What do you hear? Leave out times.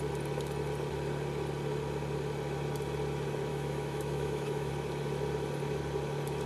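A steady low hum with a few faint ticks, like an appliance or fan running.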